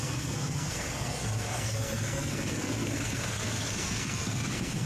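A truck's engine idling, a steady low hum with a pulsing beat.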